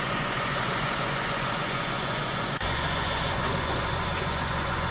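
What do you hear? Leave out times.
John Deere 3350 tractor's diesel engine idling steadily.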